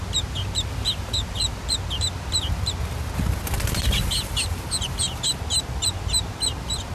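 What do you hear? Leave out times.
American robin nestlings begging.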